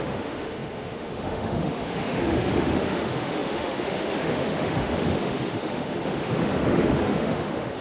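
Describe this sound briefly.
Sea waves washing in and breaking, with wind buffeting the microphone; the sound swells and eases several times.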